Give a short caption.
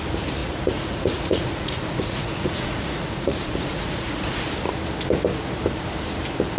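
Marker pen on a whiteboard: irregular short taps and strokes as symbols are written, in small clusters.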